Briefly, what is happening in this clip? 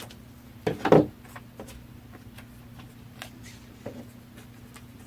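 Scissors snipping double-sided colored paper in a few faint clicks, with paper being handled, over a faint steady hum.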